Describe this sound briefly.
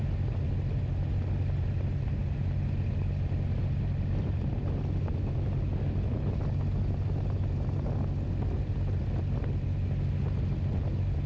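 Single-engine Cessna 177B Cardinal's four-cylinder Lycoming engine and propeller running steadily at low power while the plane rolls along the runway. A low, even engine drone is heard under a rush of air.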